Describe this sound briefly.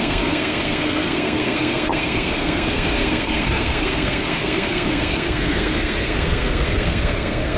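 Paddlewheel aerators running on a shrimp pond: a steady mechanical hum over churning, splashing water.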